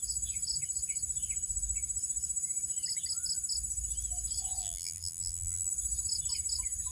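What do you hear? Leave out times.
Evening insect chorus.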